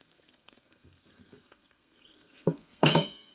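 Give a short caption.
A steel wrench put down among other metal hand tools: a short knock.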